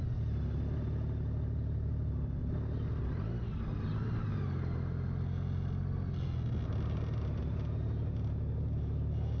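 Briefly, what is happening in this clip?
2014 Honda Valkyrie's 1832cc flat-six engine running under way.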